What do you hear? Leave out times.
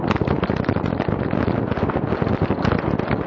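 Wind buffeting a bike-mounted action camera's microphone as a cyclocross bike is ridden over bumpy grass. Constant rattling and sharp knocks come from the bike and camera mount jolting over the ground.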